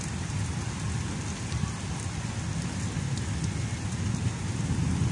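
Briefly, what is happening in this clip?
Steady rain falling on paving and rooftops, with scattered drop ticks and a low rumble underneath.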